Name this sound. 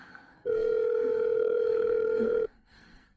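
telephone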